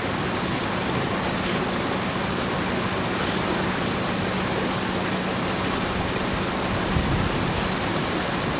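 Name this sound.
rushing noise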